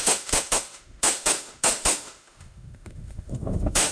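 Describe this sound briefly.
Semi-automatic pistol fired rapidly in quick pairs and short strings during a practical-shooting stage, with some hits ringing on steel plates. Rustling and footfall noise from the shooter moving fill the gaps between strings.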